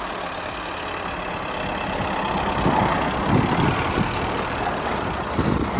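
Steady vehicle engine rumble that grows a little louder through the middle, with a few low buffeting bursts in the second half.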